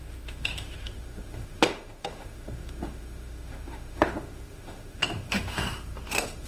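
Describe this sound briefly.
Scattered clicks, knocks and light metallic rattles of a Rotorazer Saw Platinum compact circular saw having its blade changed by hand: the tile blade is taken off and another blade fitted, with metal parts and the plastic carrying case handled. A faint steady hum lies under it.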